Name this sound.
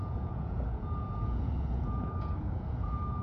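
garbage truck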